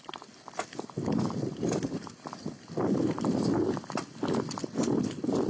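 A bicycle rattling and its tyres crunching over a rough, rutted dirt path: a run of irregular sharp clicks and knocks, with three rougher surges of noise as the bike hits bumpy stretches.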